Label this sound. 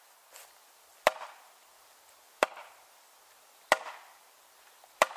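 maul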